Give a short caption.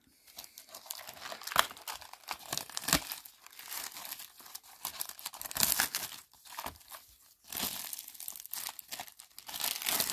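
Plastic shrink wrap on a cardboard box of trading cards being torn open and crinkled by hand.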